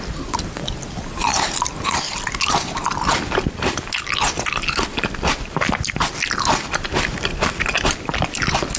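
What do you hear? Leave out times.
Black Sapphire grapes being bitten and chewed whole, skin and all.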